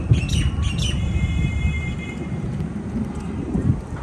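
Birds squawking and calling, with one held, ringing call about a second in, over a steady low rumble.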